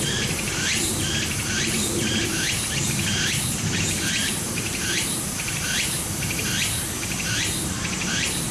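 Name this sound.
cicada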